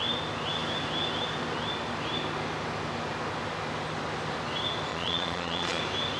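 Aoimori Railway 701 series electric train humming steadily at the platform and starting to move off near the end, with a single sharp click about five and a half seconds in. Over it, two runs of about six evenly repeated high chirps.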